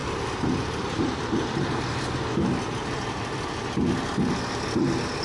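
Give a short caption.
Heavy diesel engine idling steadily.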